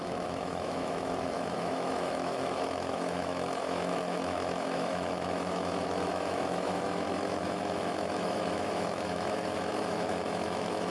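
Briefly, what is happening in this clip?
The four DLE-20 single-cylinder two-stroke gasoline engines of a giant-scale B-24 model bomber running together on the test stand during an engine-sync check.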